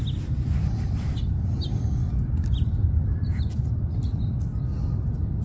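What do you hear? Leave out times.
Outdoor walking ambience: steady low rumble of wind on the microphone, light clicks of footsteps, and a few short, faint bird chirps.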